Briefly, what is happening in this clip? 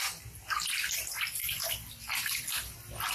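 Water splashing and sloshing in a plastic tub as a hand scoops it up and splashes it over a baby monkey, in many quick, irregular splashes.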